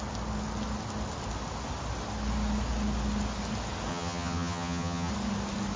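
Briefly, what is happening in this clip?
Steady heavy rain falling on a concrete lane and banana leaves.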